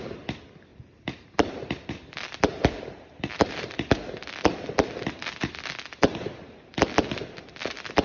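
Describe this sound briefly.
A 225-shot "King Bunny" consumer firework cake firing a rapid string of shots and aerial bursts, with the volleys pausing briefly a few times.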